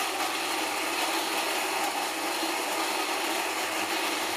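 Rancilio Rocky coffee grinder running steadily, its burrs grinding beans at an espresso setting into a portafilter: an even grinding noise with a low hum under it.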